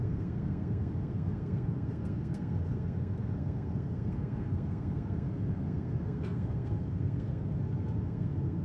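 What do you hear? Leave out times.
Steady in-cabin noise of a Boeing 787-9 airliner on approach with flaps out: the low rush of airflow and its Rolls-Royce Trent 1000 engines, with a faint steady whine above it.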